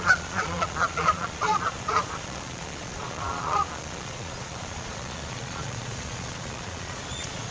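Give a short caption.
Canada geese calling.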